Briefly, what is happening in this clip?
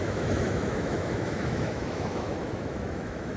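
Ocean surf breaking and washing up a sandy beach, with wind buffeting the microphone.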